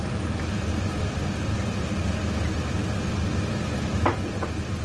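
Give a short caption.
A pan of tomato sauce simmering on a stove burner, giving a steady low rumble.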